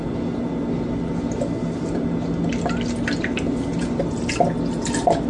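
Soy sauce pouring from an upturned bottle into a saucepan, trickling and glugging into the liquid. In the second half a glug comes about every two-thirds of a second, over a steady low hum.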